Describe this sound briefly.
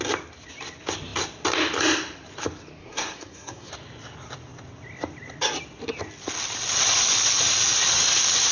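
Chef's knife chopping an onion on a plastic cutting board in a quick run of sharp cuts.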